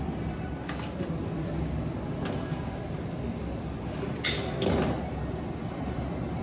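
Flower stems and bare twigs being handled at a stone counter: a few faint clicks, then two sharp clicks close together about four and a half seconds in, over a steady low background rumble.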